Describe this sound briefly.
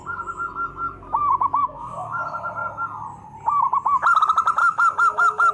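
Several zebra doves (perkutut) cooing over one another.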